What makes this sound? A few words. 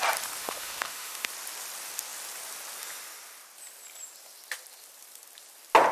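hammer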